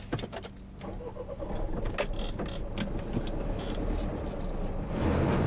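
Keys jangling, with scattered clicks and knocks, in the cab of a van as the driver handles the ignition. Near the end a steady engine rumble comes up.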